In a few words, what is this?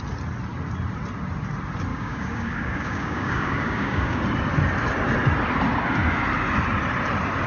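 outdoor ambience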